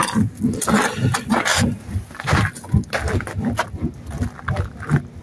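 Footsteps crunching on gravel, a short crunch about every half second.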